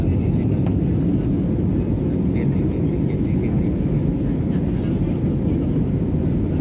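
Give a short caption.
Steady cabin noise inside an Airbus A320-family jet airliner in flight: an even, deep rush of engine and airflow noise.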